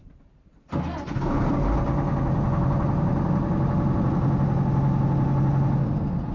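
Case IH 1070 tractor's diesel engine being started with a little throttle: it catches suddenly about half a second in and then runs steadily, easing off slightly near the end.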